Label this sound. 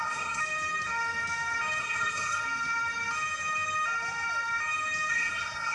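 ambulance siren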